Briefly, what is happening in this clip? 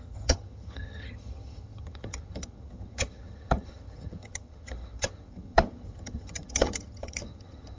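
Scattered sharp clicks and light metal rattles from a homemade locking-pliers (vise grip) door-skin tool being handled and fitted onto the edge of a car door.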